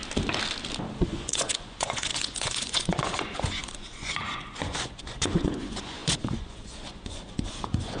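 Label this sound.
plastic wrap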